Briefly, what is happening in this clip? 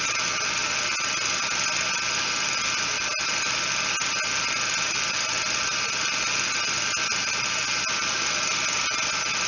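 Steady, unchanging whirring hiss that keeps the same level throughout.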